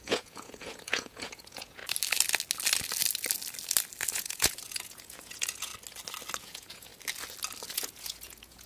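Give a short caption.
Close-miked chewing of crispy fried chicken.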